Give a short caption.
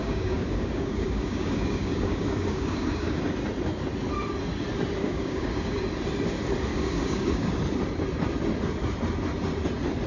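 Freight cars of a mixed train rolling past on the rails: a steady, heavy rumble that keeps an even level throughout.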